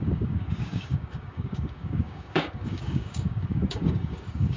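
Metal drafting rulers and an L-square being handled and set down on pattern paper over a table, with a few sharp taps, the clearest about two seconds in, over an uneven low rumble.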